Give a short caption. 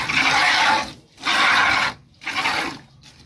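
Hand milking a cow.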